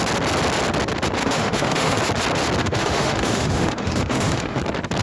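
Loud wind buffeting a phone microphone held out of a moving train, mixed with the train's steady running noise.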